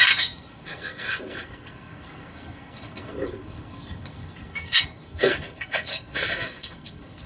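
CNT V3 exhaust pipe being forced and wiggled into place under the car: metal scrapes and clanks against the connection and hangers. The loudest clatter comes under half a second in, with more scraping and knocks after the middle.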